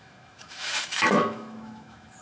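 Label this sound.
bird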